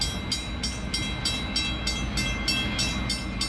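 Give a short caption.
Locomotive multi-chime air horn on NCVA 504 sounding the grade-crossing signal: two long blasts, one short and one long.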